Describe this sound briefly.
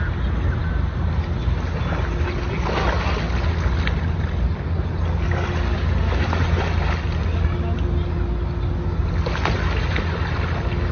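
Canada geese splashing in pond water as they dive and flap while bathing.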